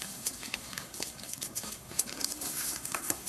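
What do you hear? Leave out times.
Jewelry being handled: a plastic bag crinkles and pieces click softly against each other, in scattered short bursts.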